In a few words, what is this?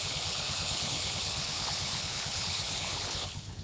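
pouring grain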